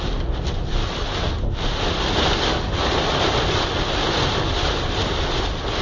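Heavy storm rain and wind beating on a moving car, heard from inside the cabin as a steady, dense hiss with road noise underneath.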